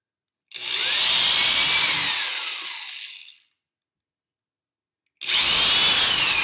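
Electric drill boring 5/16-inch pilot holes into a wall, run twice with a pause of nearly two seconds between. Each time the motor whine rises as it spins up and falls away as the trigger is let go.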